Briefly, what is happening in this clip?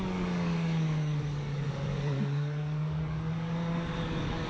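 A BMW S1000R's inline-four engine under way, heard from a camera on the bike over wind rush.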